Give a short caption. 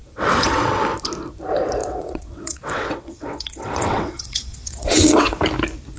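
Chopsticks stirring udon noodles through a thick, creamy sauce on a plate, close to the microphone: sticky, squelching wet sounds in quick irregular bursts.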